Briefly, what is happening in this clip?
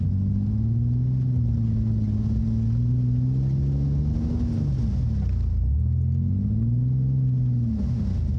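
An off-road 4x4's engine pulling slowly through icy water, its revs rising and falling several times as the driver works the throttle.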